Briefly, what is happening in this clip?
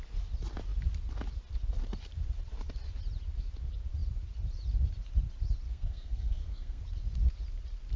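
Footsteps on hard-packed, slippery snow, over a loud, uneven low rumble of wind on the microphone. A few faint, high bird chirps come through now and then.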